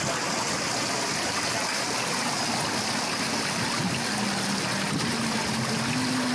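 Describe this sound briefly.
Fountain water running steadily down and into a stone basin, a continuous even wash of flowing water.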